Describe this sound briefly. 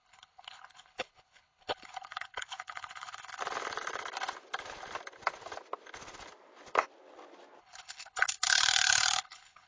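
Metal parts of a Type 9 gearbox clinking, rattling and scraping as it is taken apart by hand.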